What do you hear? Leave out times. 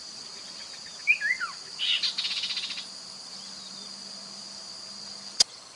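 Chestnut-capped babbler singing.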